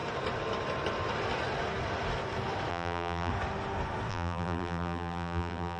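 OO-gauge model trains running on a layout: a steady whirring hum from the locomotives' small electric motors, with the wheels clicking over the rail joints.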